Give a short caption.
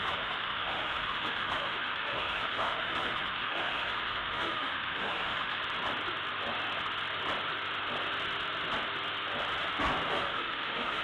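Sticker labeling machine running.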